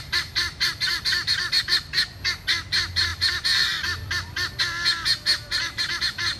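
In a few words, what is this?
guineafowl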